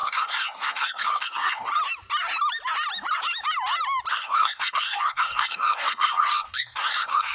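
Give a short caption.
Several dogs barking and yapping nonstop in high, overlapping calls as they hold a tegu lizard at bay.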